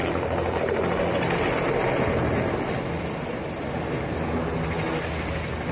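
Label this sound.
helicopter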